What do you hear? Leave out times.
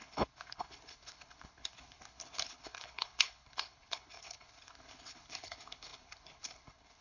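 Kami origami paper crinkling and crackling as fingers round, bend and pinch a folded paper face into shape, in irregular small crackles.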